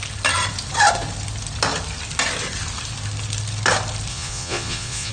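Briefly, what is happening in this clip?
Duck eggs sizzling steadily in hot oil in a steel wok, stirred with a metal spatula.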